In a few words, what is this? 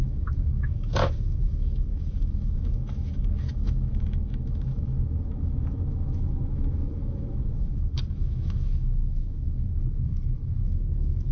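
car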